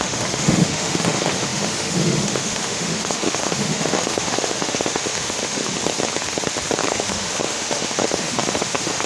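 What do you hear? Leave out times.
Light rain falling steadily, with many separate drops ticking close by.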